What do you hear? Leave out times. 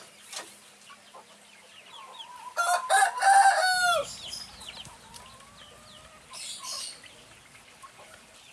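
Roosters crowing one after another.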